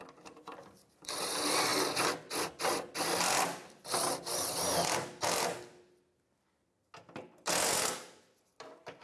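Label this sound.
power driver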